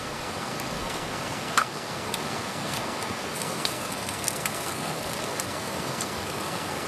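Pork belly sizzling steadily on a hot camping griddle, with occasional sharp pops of spitting fat. A noodle packet crinkles as it is torn open at the very start.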